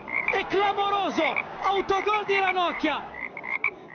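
Frogs croaking: a quick, steady run of short high-pitched chirps, with two spells of louder, longer croaks that rise and fall in pitch, starting about half a second and two seconds in.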